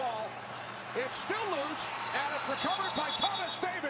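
American football television broadcast audio at moderate level: voices talking in the background, with a few soft knocks.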